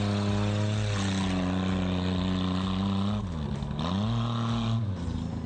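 Car engine running at high revs as the car is driven off. Its pitch dips about three and a half seconds in and rises again, and the sound falls away about five seconds in.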